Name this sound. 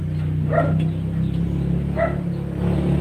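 dog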